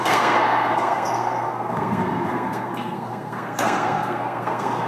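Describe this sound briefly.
Racquetball rally in an enclosed court: a few sharp echoing smacks of the ball off racquets and walls, with shoes squeaking on the hardwood floor.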